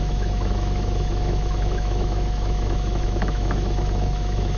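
Home-built electric trolling motor on a kayak running steadily at speed: a constant low hum with a steady whine, over water rushing along the hull.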